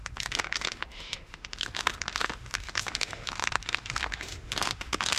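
Crinkling and crackling of a plastic nut packet being squeezed, twisted and pulled at by hands, trying to tear open packaging that won't give.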